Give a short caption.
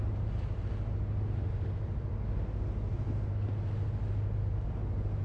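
A boat's engine drones steadily under a constant rush of water and wind.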